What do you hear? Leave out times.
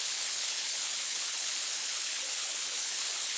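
Ground fireworks burning with a loud, steady hiss and no distinct bangs.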